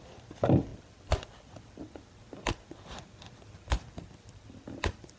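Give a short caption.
Nintendo 3DS being handled and operated.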